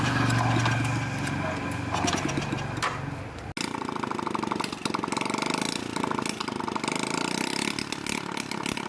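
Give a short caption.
Honda Chaly's small single-cylinder four-stroke engine starting and running, with many sharp ticks over it.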